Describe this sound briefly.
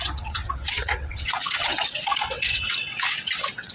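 Wet lumps of geru (red ochre clay) and sand squeezed and crumbled by hand in a bucket of muddy water, with irregular drips and splashes as water runs off the clay and the hands work under the surface.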